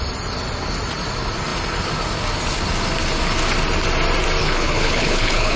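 A Ford sedan approaching on a paved road, its tyre and engine noise growing steadily louder as it draws near.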